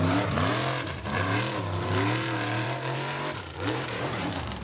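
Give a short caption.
Mega truck engine revving hard, its pitch swooping up and down several times as the tires throw dirt.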